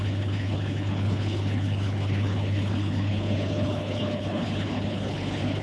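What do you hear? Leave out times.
Steady low hum under an even wash of noise from an aquarium room's running filtration pumps and air conditioning.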